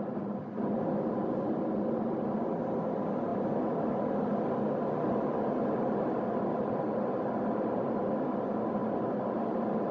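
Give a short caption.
Steady road and engine noise of a moving car heard from inside the cabin, with a faint hum.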